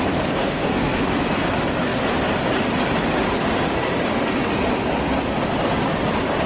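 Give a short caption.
Covered hopper cars of a long freight train rolling past on the main line: a steady, unbroken sound of steel wheels on rail.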